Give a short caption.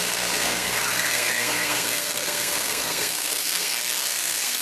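Handheld fiber laser in remote cleaning mode ablating mill scale off a steel plate.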